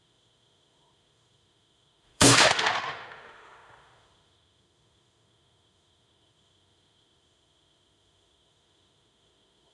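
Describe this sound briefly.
A single gunshot fired without a silencer.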